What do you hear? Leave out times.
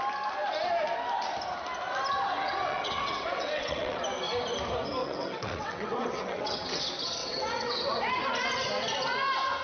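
Live basketball play on a wooden gym floor: the ball bouncing as it is dribbled, with players and spectators calling out in the hall.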